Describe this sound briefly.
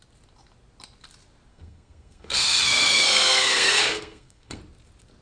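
Cordless drill driving screws into plywood in several short runs. In the two longest runs the motor's whine drops in pitch as it comes under load.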